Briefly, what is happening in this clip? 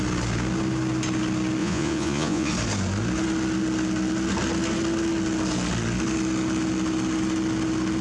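Kobelco SK50 mini excavator's diesel engine running steadily while it digs and loads; its note briefly sags several times as the hydraulics take load.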